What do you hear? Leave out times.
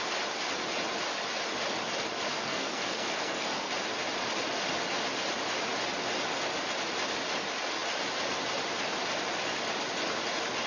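RYOBI 758P eight-colour sheetfed offset press running at production speed, sheets being delivered onto the pile: a steady, loud mechanical clatter and hiss with a fast, even rhythm.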